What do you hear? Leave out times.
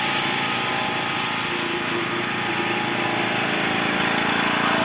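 Riding lawn mower engines running, growing steadily louder as a John Deere riding mower drives up close.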